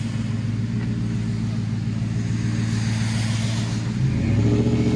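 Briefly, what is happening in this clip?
Ram 1500 pickup's 4.7-litre V8 through an aftermarket exhaust, running steadily as the truck rolls by.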